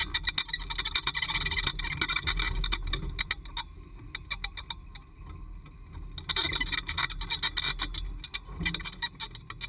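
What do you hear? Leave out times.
Ford Bronco's engine pulling at low speed up a rocky off-road climb, a low rumble buried under constant rattling and crackling clatter.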